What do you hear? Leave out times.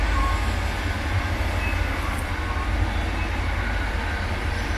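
A railway tamping machine's diesel engine running steadily with a deep rumble as it works slowly at the tunnel mouth.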